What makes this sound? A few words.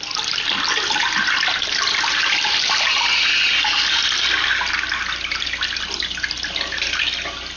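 running water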